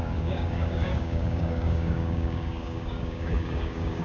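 A motor running steadily: a low hum over a constant deep rumble.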